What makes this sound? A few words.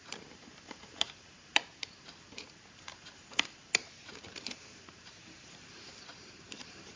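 loom bands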